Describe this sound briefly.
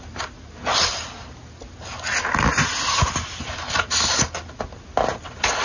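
Pages of a glossy photobook being turned and handled: irregular soft paper swishes and rustles with a few sharper flicks.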